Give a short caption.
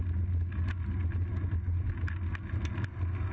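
Bicycle riding on an asphalt road, heard through a seat-post-mounted camera: a loud, steady low rumble of wind and road vibration, with faint scattered clicks from bumps.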